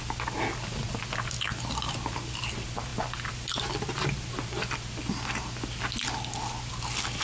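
Close-miked chewing with scattered wet mouth clicks and crunches, the loudest crunch about six seconds in; near the end a crispy fried chicken piece is bitten into.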